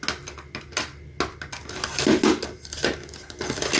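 Plastic cassette and CD cases being handled and set down: a run of light clicks and rattles, the loudest a quick double clack about two and a quarter seconds in and another just before the end.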